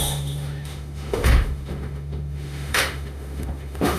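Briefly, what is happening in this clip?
A few sharp knocks and thumps over a low steady hum.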